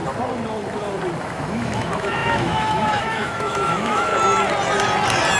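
Roadside spectators cheering and shouting as the race passes, the many voices growing louder and higher from about one and a half seconds in.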